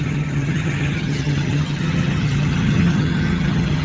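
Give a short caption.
Engine of a tracked rice-hauling carrier loaded with sacks, running at steady speed and getting louder as it drives closer, with a combine harvester running behind it.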